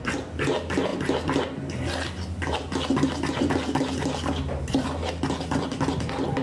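Egg mixture with grated cheese being beaten briskly in a bowl with a metal utensil: a rapid, steady clatter of the utensil striking the bowl.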